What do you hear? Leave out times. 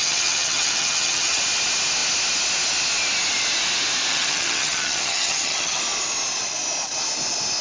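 RC model jet turbine engine running loud and steady with a hissing whine.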